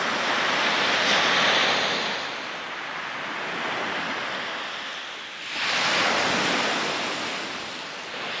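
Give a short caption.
Surf breaking on a sandy beach.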